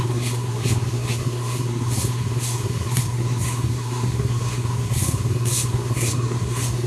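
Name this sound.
safety razor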